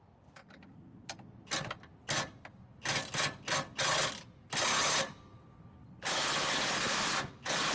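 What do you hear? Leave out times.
Cordless impact wrench running down the transmission mount's fasteners: a string of short trigger blips.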